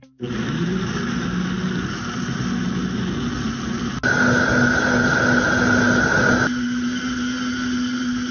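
Vitamix A3500 blender motor starting up and rising in speed, then running steadily as it purees fruit and water into a smoothie. It steps up suddenly louder about four seconds in, eases slightly a couple of seconds later, and stops near the end.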